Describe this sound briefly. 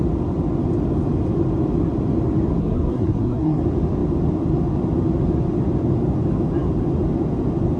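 Steady low cabin rumble of a Boeing 737-800 in flight on approach, heard from a window seat beside the wing: airflow over the fuselage and the hum of its CFM56-7B engines, even throughout with no changes.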